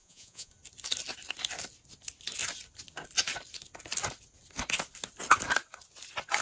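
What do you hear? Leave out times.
Glossy slime being kneaded and stretched by hand.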